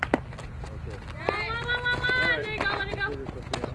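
A person's long shout on the field, held on one pitch for about a second, starting about one and a half seconds in. Sharp smacks of a softball against leather gloves come twice just after the start and once more near the end.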